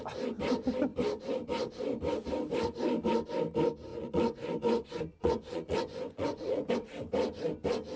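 Japanese pull saw cutting across a wooden beam by hand, in quick, even strokes about three a second, with a short pause about five seconds in.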